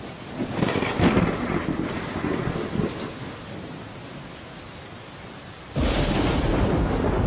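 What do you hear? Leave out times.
Steady heavy rain with rolling thunder.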